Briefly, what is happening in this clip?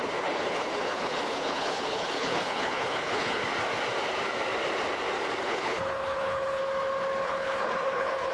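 Freight trains of double-deck car-carrier wagons rolling past close by: a steady rumble and clatter of wheels over the rail joints.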